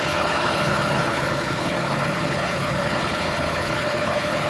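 Steady hum of a switched-on MultiPro MIG-MMA/TIG 160 AS-MZ inverter welder idling, its cooling fan running with a faint steady whine.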